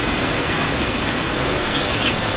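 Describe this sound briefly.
Steady rushing of running water.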